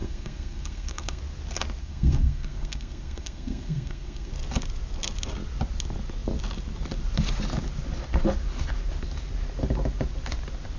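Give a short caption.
Clear wrap tape being pulled and pressed onto a cracked iPhone 12's back glass, with sharp clicks.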